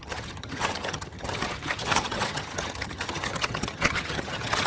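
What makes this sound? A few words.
plastic bags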